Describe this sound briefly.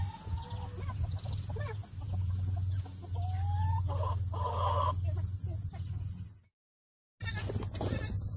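Hens clucking with short pitched calls around a chicken coop, over a steady high insect hum, broken by two brief silences.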